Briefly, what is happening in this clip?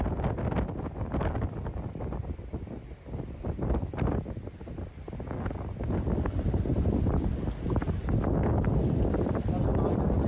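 Gusty tropical-storm wind buffeting the microphone, rising and falling in gusts.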